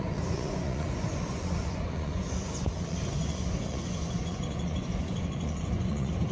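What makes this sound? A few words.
bus engine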